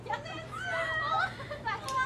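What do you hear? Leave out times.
Excited chatter of several young women's high voices talking over one another, with pitch swooping up and down in exclamations.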